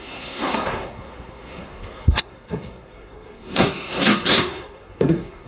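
Particleboard bed-frame panels being handled and fitted during assembly: scraping and shifting, with one sharp wooden knock a little over two seconds in, the loudest sound, and a cluster of shorter knocks and rubs around four to five seconds in.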